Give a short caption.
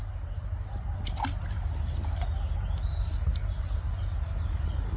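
Outdoor ambience: a low rumble with a steady high-pitched whine over it and a few faint chirps.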